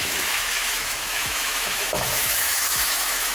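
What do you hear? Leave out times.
Chicken pieces with onions, leeks and carrots sizzling gently in a non-stick pan on low heat, in their own juices. A few short sharp knocks come now and then.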